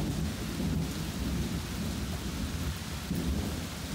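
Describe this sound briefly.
Thunderstorm: steady rain falling on oak and pine woodland, with thunder rumbling almost non-stop in long, low swells.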